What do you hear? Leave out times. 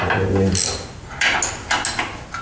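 Short bursts of metal clicking and scraping as a slip-on muffler and its C-clamp are worked onto a motorcycle's exhaust pipe.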